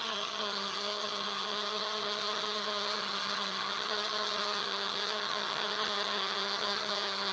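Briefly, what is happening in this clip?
Electric blender motor running steadily, blending cake batter of flour, eggs, milk and oil in its jar.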